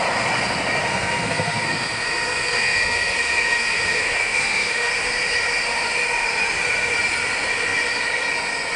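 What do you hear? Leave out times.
Container wagons of a freight train rolling steadily past, with several held ringing tones from the wheels over the rumble.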